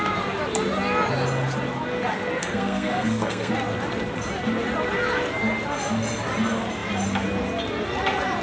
Nachbarschaftshaus Kreuzberg, Berlin - summer party
summer party in the garden of Nachbarschaftshaus (neighbourhood house), people of all ages from the neighbourhood gather here, the building also hosts a kindergarden. (tech: Sony PCM D50 + Primo EM172)
Berlin, Germany, June 2012